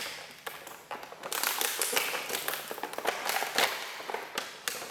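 Action-figure packaging being handled and pried open by hand: rapid crackling and clicking of stiff plastic and cardboard.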